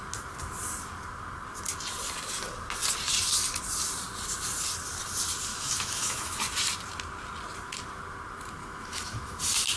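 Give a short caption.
Origami paper being folded and creased by hand on a wooden tabletop: irregular rustles and scrapes of paper.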